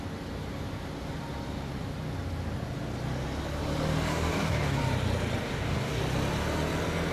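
Honda Fusion 250 scooter's single-cylinder engine idling through an aftermarket Real Speed muffler, a steady low exhaust note that gets louder about halfway through.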